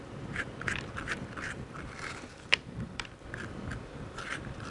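Large metal spoon scraping the seeds and stringy fibres out of a halved butternut squash: faint, wet scraping and crunching strokes, with one sharp click a little over halfway through.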